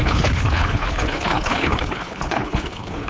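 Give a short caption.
Mountain bike descending a loose dirt and rocky trail: tyres crunching over gravel and the bike rattling over bumps, with gusts of wind rumbling on the microphone as speed builds.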